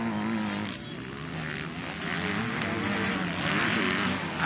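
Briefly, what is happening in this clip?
Several 250cc-class motocross bikes racing, their engines revving up and down hard through jumps and corners.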